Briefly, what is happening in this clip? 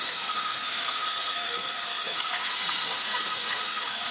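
Sawmill band saw running with a steady high-pitched tone, its blade ripping a log lengthwise into boards.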